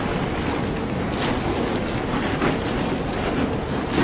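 Tent fabric rustling and crinkling as it is folded and smoothed by hand, with a louder rustle near the end.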